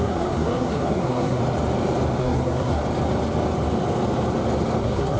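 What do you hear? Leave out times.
Vehicle engine and road noise heard from inside the cab while driving uphill.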